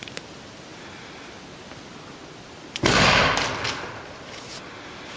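Hairspray-fuelled potato cannon (spud gun) firing once, about three seconds in: a sharp boom with a whooshing tail that dies away over about a second.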